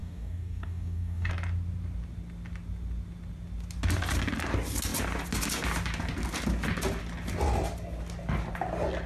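Akita puppy mouthing and pawing a hard plastic ball on a stone floor. Starting about three and a half seconds in, there is a dense run of clicks, knocks and scrapes of teeth and claws on the plastic and the floor.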